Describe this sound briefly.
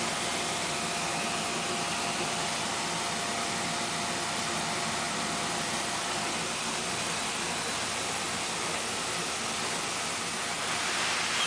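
Rice milling machine running steadily.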